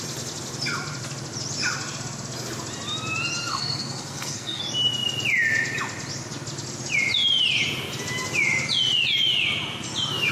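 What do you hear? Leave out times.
Forest birds calling.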